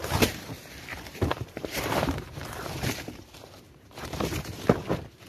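Cut bamboo shoots being handled and set down on woven plastic sacks and dry leaf litter: irregular knocks and rustling, with a few sharper knocks about half a second in and near the end.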